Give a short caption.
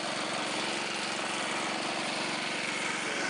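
Small single-cylinder Tecumseh lawn mower engine running steadily at a constant speed, driving a GM alternator to charge a 12 V battery.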